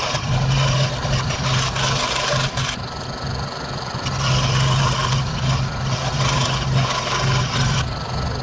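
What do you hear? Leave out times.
A 16-inch variable-speed scroll saw running and cutting thin wood, with a steady motor hum and the rattle and scrape of the reciprocating blade.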